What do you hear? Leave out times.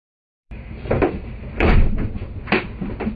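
Knocks and clicks of a refrigerator door and the things inside it being handled as the fridge is opened.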